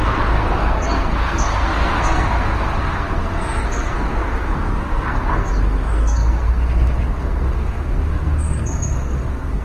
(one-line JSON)
{"title": "Vestaweg, Binckhorst, Den Haag The Netherlands - Vestaweg", "date": "2012-02-28 12:11:00", "description": "Housing area between busy Binckhorstlaan and cemetery. Voice, birds. Soundfield Mic (Blumlein decode from Bformat) Binckhorst Mapping Project", "latitude": "52.07", "longitude": "4.34", "altitude": "2", "timezone": "Europe/Amsterdam"}